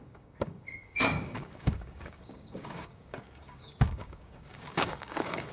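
Scattered knocks and thuds, about five over several seconds, from hands-on building work around a timber frame and stones; one knock is followed by a brief ringing tone.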